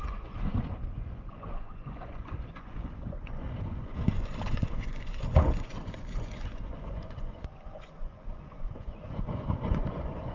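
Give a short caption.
Handling noises on a plastic kayak: knocks and rubbing of a rod, reel and hands, with water lapping at the hull and wind on the microphone.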